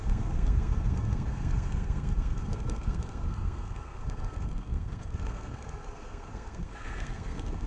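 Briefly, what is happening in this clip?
Onboard sound of a Traxxas X-Maxx electric RC monster truck driving over rough grass. Its brushless motor and drivetrain whine, rising and falling with speed, over a heavy, uneven rumble from the tyres and chassis bouncing across the ground.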